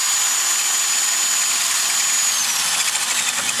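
Hammer drill with a half-inch masonry bit boring into a concrete wall, the bit about half an inch in and just starting to bite. It runs steadily with a high whine that drops a little after halfway, then lets off and stops near the end.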